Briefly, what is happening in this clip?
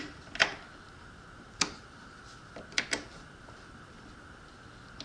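A small hex driver and tiny screws clicking against the plastic thrust cone of an RC jet boat as the cone screws are fitted and snugged down: about a dozen sharp, irregular clicks, some in quick pairs.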